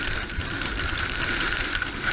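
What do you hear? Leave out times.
Mountain bike riding fast down a rough dirt track.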